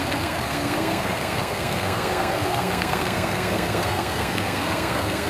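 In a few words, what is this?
crowd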